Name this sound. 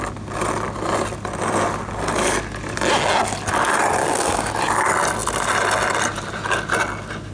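squeeze container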